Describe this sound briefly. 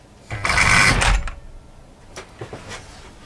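OO gauge model trains running on the track, motors whirring and wheels rumbling. The sound cuts off abruptly and restarts several times.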